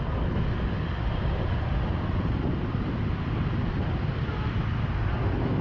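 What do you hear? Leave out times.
Busy motorbike and scooter traffic heard from among the riders: a steady low rumble of small engines and tyres on the road, swelling as bikes pass close.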